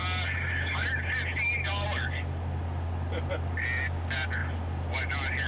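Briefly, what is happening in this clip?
Steady low drone of engine and road noise inside a pickup truck's cabin while driving at highway speed, with thin-sounding voices coming and going over it.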